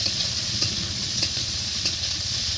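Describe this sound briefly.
Sliced onions sizzling as they fry in oil in a kadai, stirred with a metal spatula that clicks and scrapes against the pan at irregular moments over a steady hiss.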